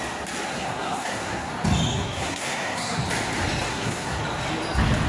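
Squash rally: the ball is struck by racquets and hits the court walls with sharp smacks, and heavy low thuds come about one and a half, three and four and a half seconds in. Shoes squeak briefly on the wooden floor.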